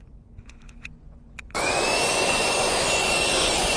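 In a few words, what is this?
vacuum cleaner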